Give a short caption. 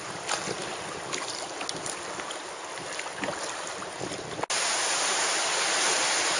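Sea water splashing and slapping irregularly around a kayak, with wind on the microphone.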